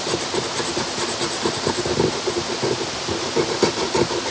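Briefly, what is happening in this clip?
Marker scribbling on a velvet colouring poster: a fast, irregular run of short strokes.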